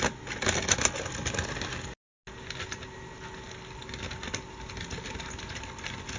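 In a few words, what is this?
toy train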